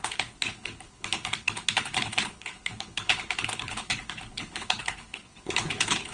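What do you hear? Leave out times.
Computer keyboard typing in faint runs of quick keystrokes, broken by short pauses.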